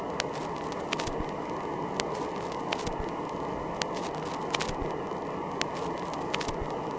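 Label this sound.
noise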